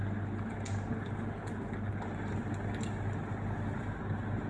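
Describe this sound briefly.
Milk heating near the boil in a stainless steel pot: a steady hiss over a low hum. A few sharp metallic clinks.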